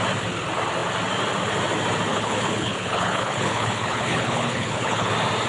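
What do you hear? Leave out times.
Truck engine idling steadily, with an even, unbroken running sound and no horn blast.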